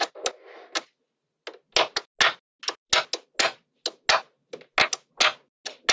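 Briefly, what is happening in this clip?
Small magnetic balls clicking and clattering as strands of them are snapped onto a block of balls, with a rattle of balls rolling between the sharp snaps.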